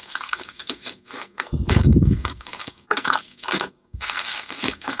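Blue painter's tape crinkling and rustling as it is crumpled and pulled away, with Rockler interlock plastic letter templates clicking as they are lifted off the routed board. There is a brief low rumble about two seconds in.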